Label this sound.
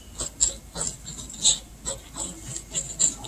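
pen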